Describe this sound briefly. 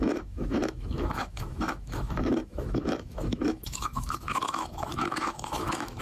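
Dry chalk being chewed close to the microphone: a dense, continuous run of gritty crunches and scrapes as chunks are bitten and ground between the teeth.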